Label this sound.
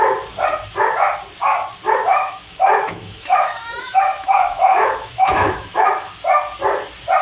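dog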